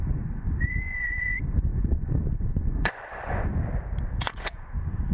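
A single shotgun shot about halfway through, a sharp crack with a short echo, followed about a second and a half later by two quick sharp clicks. Before the shot comes a short steady whistled note, and a low rustle of movement through brush runs underneath.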